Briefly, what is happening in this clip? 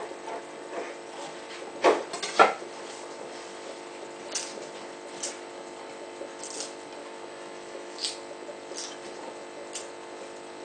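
A kitchen knife chopping cucumber on a plastic cutting board.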